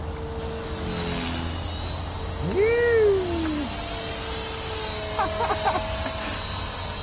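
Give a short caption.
Electric Blade 450 3D RC helicopter flying: a steady whine from its brushless motor and rotor, its pitch stepping up and down as the machine manoeuvres.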